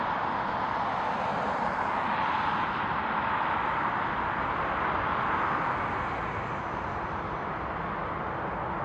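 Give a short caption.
Jet airliner engines passing close by: a steady rushing jet noise.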